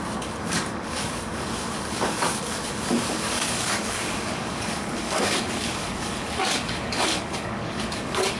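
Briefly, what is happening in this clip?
Plastic stretch wrap being cut and torn away from a bundle by hand: irregular crinkles and rustles, with a handful of sharper crackles.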